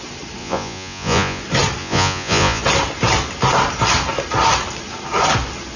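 Kitchen knife chopping carrots on a cutting board: a run of sharp, uneven knocks, about two or three a second, starting after about a second and a half.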